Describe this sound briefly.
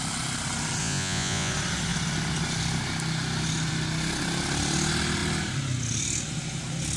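Small ATV (quad bike) engines running steadily in a low drone as the quads circle a grass track.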